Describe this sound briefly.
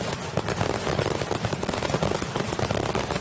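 Final barrage of a fireworks display: a dense, unbroken stream of rapid bangs and crackling, with no pause.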